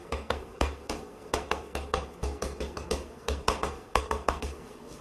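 Chalk on a chalkboard as an equation is written: a quick run of short taps and scratches that stops near the end.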